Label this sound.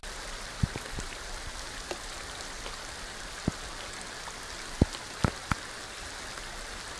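rain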